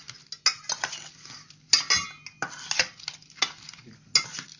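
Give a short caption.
A metal spoon clinking and scraping against a stainless steel bowl while raw prawns are stirred with scallop powder.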